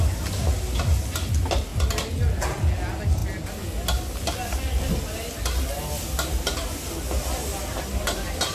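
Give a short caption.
Stir-frying in a wok: food sizzling while a metal spatula scrapes and clinks against the pan in sharp, irregular strokes.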